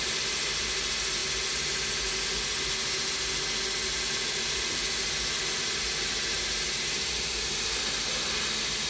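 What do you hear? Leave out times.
Steady running hum and hiss of a workshop machine.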